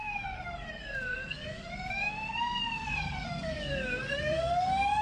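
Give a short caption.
Fire engine siren wailing.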